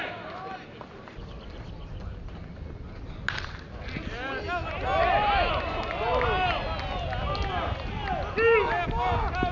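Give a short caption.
Players and spectators at a baseball game shouting and calling out, with no clear words, through most of the stretch.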